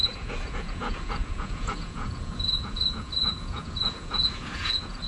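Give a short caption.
An insect chirping outdoors.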